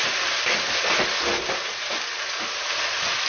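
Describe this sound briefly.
Chicken sizzling in a hot pot, a steady hiss, with several sharp knocks and clatters of kitchen utensils and cookware.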